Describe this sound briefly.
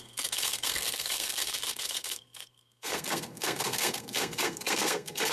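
Typewriter keys clattering in quick, dense strokes, with the typewriter's bell dinging a few times.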